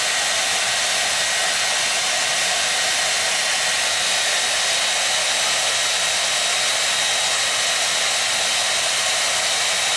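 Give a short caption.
Handheld hair dryer running steadily: an even rushing blow with a faint high motor whine on top.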